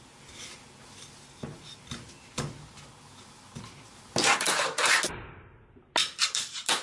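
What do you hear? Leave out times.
Fingerboard tricks: sharp clicks of the board popping and landing, and short scraping runs as the trucks grind and slide along the edge of a tile-topped ledge, repeated several times.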